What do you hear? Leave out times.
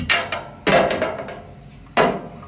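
Metal workbench side panel being handled and pushed into place: a series of irregular sharp metal clanks and knocks.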